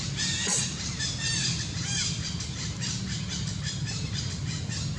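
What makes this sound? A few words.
bird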